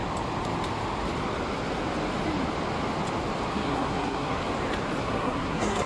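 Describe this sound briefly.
Steady rushing noise of road traffic.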